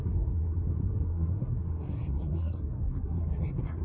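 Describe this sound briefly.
Steady road and engine rumble heard inside a car's cabin while it cruises at motorway speed, with faint talking at times.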